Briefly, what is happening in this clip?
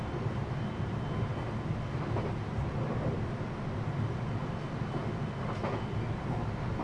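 Running sound of a 521 series electric multiple unit heard inside the motor car KuMoHa 521-6: a steady low rumble of wheels on rail with scattered clicks over rail joints.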